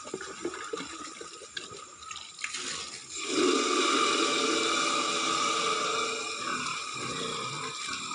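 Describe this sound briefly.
Water running from an outdoor faucet over a plastic chicken waterer as it is rinsed and scrubbed by hand.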